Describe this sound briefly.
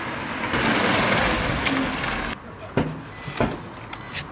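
BMW Z4 roadster driving up across a car park.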